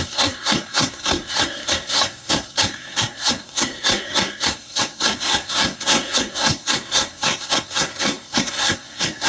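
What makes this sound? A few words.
strobe firework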